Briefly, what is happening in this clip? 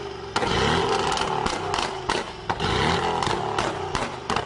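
Mercedes-AMG GLE Coupe's engine being revved while stationary, its pitch rising and falling, with the exhaust crackling and popping throughout.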